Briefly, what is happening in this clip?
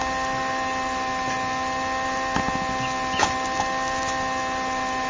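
Steady electrical hum of the egg incubator.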